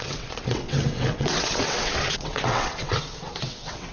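Cardboard box being opened by hand: the top flaps tearing, scraping and flexing, with irregular knocks.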